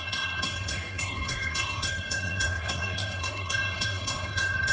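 Railroad grade-crossing warning bell ringing steadily, about three strikes a second, over a low rumble.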